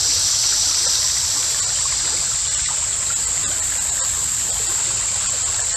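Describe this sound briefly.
Shallow creek water trickling steadily.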